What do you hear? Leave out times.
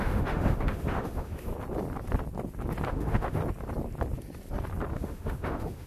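Wind buffeting the microphone of a camera carried by a runner, with the regular footfalls of the runner on tarmac mixed in.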